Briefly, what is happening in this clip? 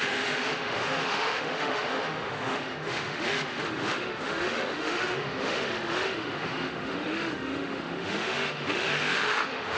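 Son-uva Digger monster truck's supercharged methanol V8 revving hard and repeatedly, its pitch climbing and falling as the truck is driven through a freestyle run of jumps and mounds.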